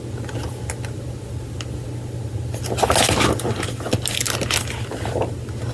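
Pages of a picture book being turned and the book handled: paper rustling and crinkling with small clicks, loudest about two and a half seconds in, over a low steady hum.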